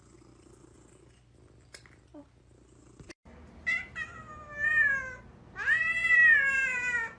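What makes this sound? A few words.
cat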